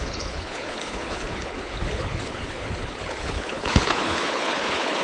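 River water rushing over a shallow stony bed, a steady hiss. There is low rumbling on the microphone for the first few seconds, and a single sharp knock about four seconds in, after which the water hiss is steadier and brighter.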